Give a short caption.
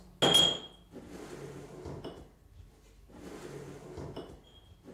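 Dishes and kitchenware clattering at a kitchen counter.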